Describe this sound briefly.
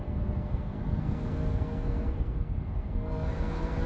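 Lamborghini Aventador's V12 engine accelerating through the gears, heard from inside the cabin.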